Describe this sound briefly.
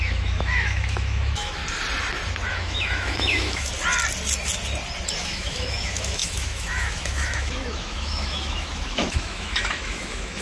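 Birds calling now and then over a low rumble, with occasional small clicks of onion and garlic being peeled and cut against a boti, a curved blade fixed in a wooden base.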